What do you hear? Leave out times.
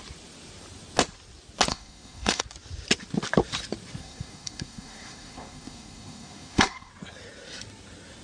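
Batoning a fixed-blade knife down through a block of wood: a wooden baton knocks sharply on the blade's spine again and again at an irregular pace.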